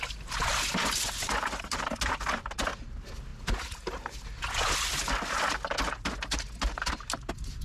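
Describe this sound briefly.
Clamshell post-hole digger working wet pea gravel and muddy water: irregular crunching and scraping of stones, sloshing and thunks as the blades bite and the spoil is lifted out.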